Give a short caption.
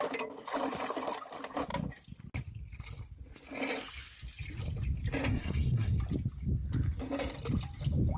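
Dishes being washed by hand: water poured and splashing over metal pots, bowls and cups, with sharp clinks as they knock together.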